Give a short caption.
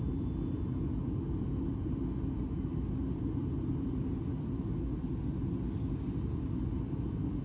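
Steady cabin noise of a Boeing 737-900ER in flight: the low, even rumble of airflow and its CFM56-7B turbofan engines heard from a window seat.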